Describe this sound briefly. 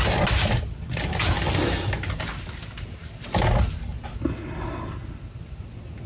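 Hand-spun canvas spinner turning under a wet acrylic pour canvas, rattling with fast, steady clicks as it spins.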